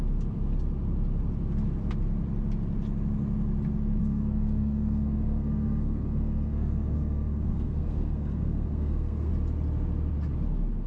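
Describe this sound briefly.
Semi-truck's diesel engine running steadily on the road.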